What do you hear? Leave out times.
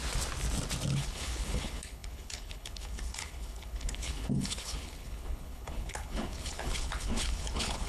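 Small metal clicks and clinks of a vintage Wahl barber clipper's blades and screws being handled and fitted onto its head.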